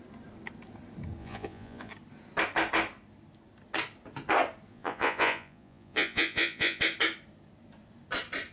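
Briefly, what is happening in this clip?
A folding aluminium camping table being handled and its legs worked: a series of loud rasping bursts, some in quick runs of several.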